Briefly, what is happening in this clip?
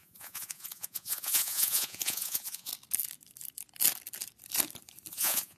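Foil wrapper of a pack of trading cards being torn open and crinkled in the hands.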